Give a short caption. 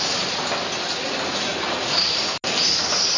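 1914 Richard Hornsby twin-cylinder Stockport gas engine running steadily, a continuous mechanical clatter of crankshaft, connecting rods and valve gear.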